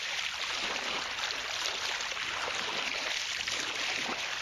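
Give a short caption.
Water rushing and splashing along a sailboat's hull as it moves under sail.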